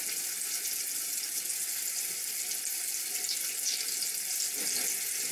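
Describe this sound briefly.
Mushroom-filled rice paper rolls deep-frying in hot oil: a steady sizzle with scattered pops and crackles.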